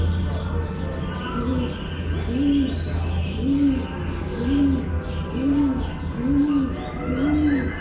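Birds calling: a low coo repeated about once a second, over fast high chirping.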